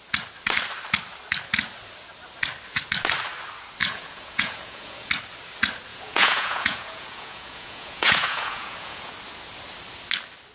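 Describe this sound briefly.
World Class Bubble Blaster Roman candle firing its shots.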